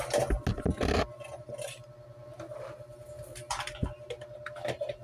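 Thin plastic bottle being handled and pressed against a wall: a quick run of sharp plastic clicks and knocks in the first second or so, then faint scattered taps and rubbing.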